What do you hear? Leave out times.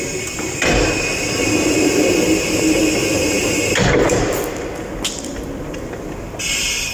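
Linde E50L electric forklift's hydraulic lift pump motor whining steadily as the mast raises.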